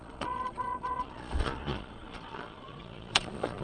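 Car horn giving three short honks, then a low thump, and a single sharp crack as one car slams into another in a freeway collision.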